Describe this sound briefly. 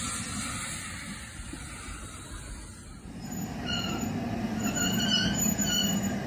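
Model steam locomotive, a Hornby BR Standard 2MT, hauling goods wagons on a model railway: steam hiss and chuff with wheels rolling and squealing on the track.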